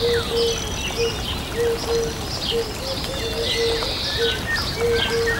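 Many birds chirping and twittering, with a low whistled note repeated in short pairs about once a second.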